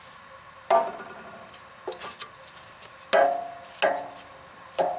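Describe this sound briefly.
Metal grill grate struck by a wire grill brush: about eight sharp metallic clanks at uneven intervals, each ringing briefly.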